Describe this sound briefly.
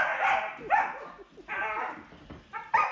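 Puppy yipping and barking repeatedly in short, high calls while playing.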